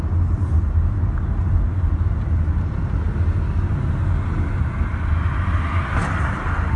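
Car driving on a city road: a steady low rumble of engine and tyres, with a hiss that swells briefly about five and a half seconds in.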